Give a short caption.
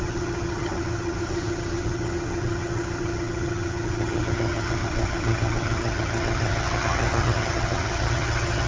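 Kia Venga's engine idling steadily, heard from inside the cabin as a low, even hum, with a few faint clicks.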